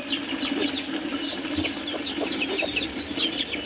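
Chickens calling in a farmyard: many short, high, falling chirps, several a second, over a steady low drone.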